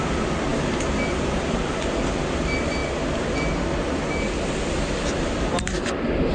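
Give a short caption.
Steady rushing noise of restaurant kitchen ventilation.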